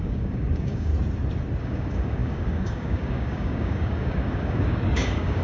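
Heavy, continuous low rumble on a phone microphone, with a sharp crack about five seconds in.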